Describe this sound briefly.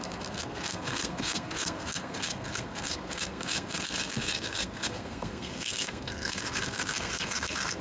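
Ambassadeur 1500C baitcasting reel being handled.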